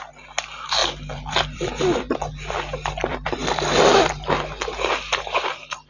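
Close-miked eating sounds: wet mouth clicks, biting and chewing of fried meat. Just past the middle comes a longer, louder rustle as a round of Iraqi flatbread is torn apart.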